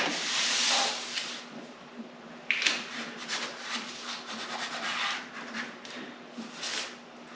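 A hand rubbing and smoothing a paper drilling template flat over a snowmobile's tunnel: dry, papery rubbing strokes, the longest near the start and shorter ones later.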